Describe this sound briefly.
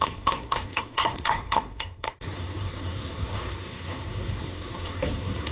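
A wooden spatula scraping and stirring in a ceramic-coated frying pan, with a few light ringing clinks.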